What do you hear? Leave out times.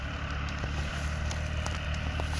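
An engine running low and steady, with footsteps crunching over dry twigs and grass as scattered sharp clicks.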